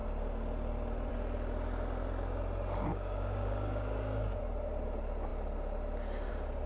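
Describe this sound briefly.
BMW R1250 GS Rallye's boxer-twin engine under way at low town speed, a steady rumble whose note steps up and down as the bike speeds up and slows.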